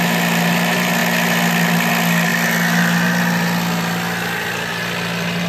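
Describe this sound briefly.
CNC needle cutter running as it cuts 3 mm Depron foam: the motor-driven reciprocating needle gives a steady buzzing hum, with a higher machine whine that shifts in pitch as the head moves.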